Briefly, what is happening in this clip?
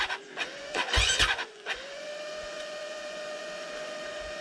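Dirt bike engine running.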